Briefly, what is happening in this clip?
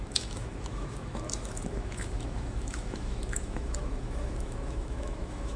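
A person biting and chewing a crispy fried chicken burger, with many sharp, irregular crunches.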